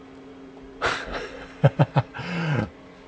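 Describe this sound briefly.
Steady low electrical hum.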